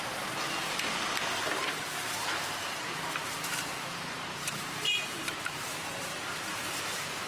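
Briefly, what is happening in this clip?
Steady street traffic noise from passing motorbikes and cars, with a few short high-pitched beeps.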